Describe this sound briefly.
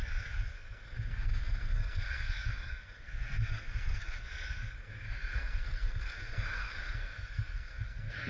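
Wind buffeting the camera microphone while sliding down a groomed ski slope.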